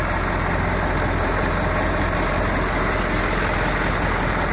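Naturally aspirated Caterpillar 3208 V8 diesel in a 1964 Carpenter Corsair rear-engine bus, idling steadily, heard close up at the open engine bay.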